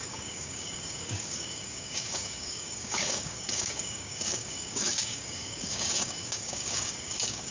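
Night insects, crickets among them, chirping steadily: one high continuous trill and a pulsing chirp lower down. From about two and a half seconds in, scattered clicks and rustles of something being handled.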